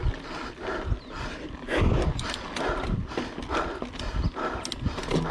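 A cyclist breathing hard in quick, rhythmic breaths while pedalling uphill on a mountain bike, worn out by the effort. Trail noise from the bike runs under it, with a heavier thump about one and a half seconds in.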